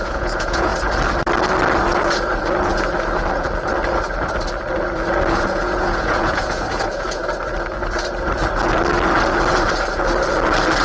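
Mitsubishi Lancer Evolution VII Group A rally car's turbocharged four-cylinder engine running hard at speed on a gravel stage, heard from inside the cabin, its pitch shifting a little with the throttle. Tyre and gravel noise runs under it, with scattered ticks of stones.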